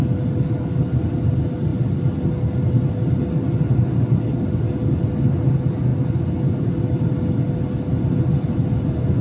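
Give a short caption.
Cabin noise of a Boeing 737-800 on final approach: a steady engine and airflow rumble with a thin steady whine. The rumble eases a little.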